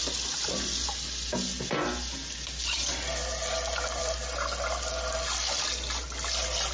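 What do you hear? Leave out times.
Kitchen faucet running into the sink as a metal baking sheet is rinsed under it.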